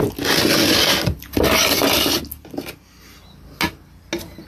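A plastic bowl scraped across a wooden tabletop in two drags, the first about a second long and the second shorter, then a couple of light clicks of a spoon on the dishes near the end.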